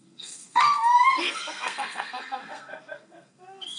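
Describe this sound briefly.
A dog barking and yipping in separate bursts, some calls drawn out into whines.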